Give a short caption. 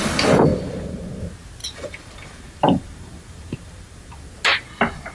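Laptop keyboard and mouse clicks.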